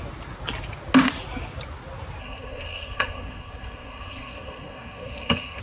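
A few short, sharp knocks and splashes, the loudest about a second in, from a long-handled net being worked through a garden pond to scoop out fallen leaves.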